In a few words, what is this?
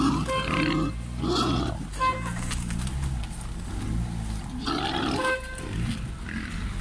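wild boar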